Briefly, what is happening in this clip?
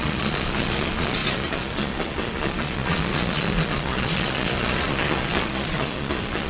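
Empty covered hopper cars of a freight grain train rolling steadily past, their steel wheels running on the rails with a continuous stream of clicking.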